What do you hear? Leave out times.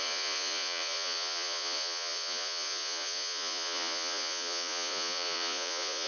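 DeWalt miter saw running loud and steady as its blade cuts through a PVC coupler.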